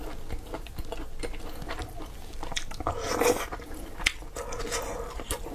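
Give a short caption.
Close eating sounds: chopsticks clicking against a porcelain rice bowl and a person chewing mouthfuls of rice and braised stew. Many short clicks run throughout.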